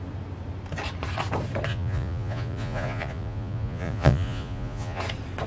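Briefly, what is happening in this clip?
Pages of a thick photo book turned by hand: several spells of paper rustling and page flaps.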